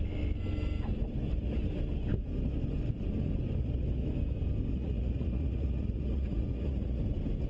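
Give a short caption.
Cockpit sound of a Cessna 172R's four-cylinder Lycoming IO-360 engine and propeller running at low power for landing, with steady wind noise.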